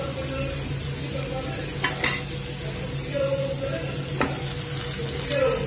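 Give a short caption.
Boiled potato slices sizzling as they fry in hot oil in a pan, stirred with a wooden spatula, over a low steady hum.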